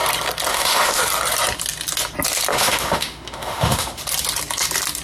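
Plastic snack packaging crinkling and rustling as it is handled, with scattered clicks and a few light knocks.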